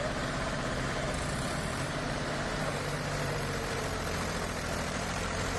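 Diesel engines of a Mahindra 265 DI tractor and a second tractor, an Eicher 242, running together. The engine note changes about one and a half seconds in.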